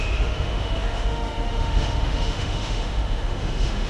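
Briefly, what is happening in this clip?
A train running on the line.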